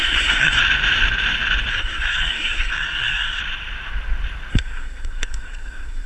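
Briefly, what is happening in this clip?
Steady rushing of wind and road noise on a camera riding a road bike downhill at speed.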